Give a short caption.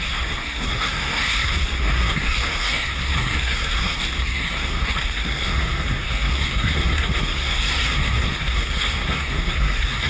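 Wind buffeting the microphone with a low rumble, over a steady hiss of water running along a sailboat's hull, with a few light clicks.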